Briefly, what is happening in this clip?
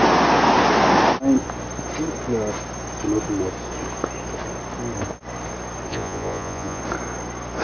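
Rainforest insect chorus: a steady high-pitched buzzing drone over a constant hiss.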